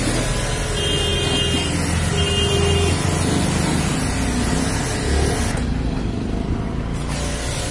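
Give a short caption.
High-pressure washer spraying water onto a car's rear bumper: a steady hiss of spray over a steady low hum.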